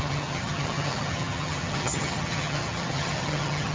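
Steady background hum and hiss, a low continuous rumble with no voice, with one small click about two seconds in.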